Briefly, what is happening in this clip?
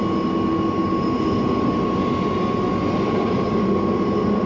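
Workshop machinery running steadily in a hydraulic hose shop: an even motor drone with a constant thin whine above it.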